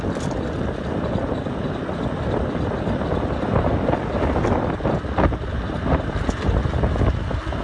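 Wind buffeting the microphone and mountain-bike tyres rumbling on pavement as a bicycle rides at speed, with a few sharp knocks from bumps.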